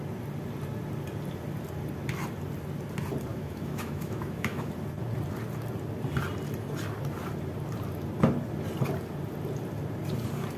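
A hand squishing raw chicken pieces through a yogurt and spice marinade in a metal bowl: scattered wet squelches and light clicks, the loudest about eight and a half seconds in, over a low steady hum.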